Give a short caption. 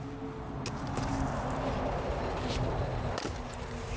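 Fiskars splitting axe striking and splitting a log round on a chopping block.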